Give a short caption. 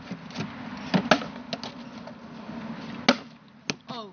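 Plastic bottles being flipped and landing on a concrete floor.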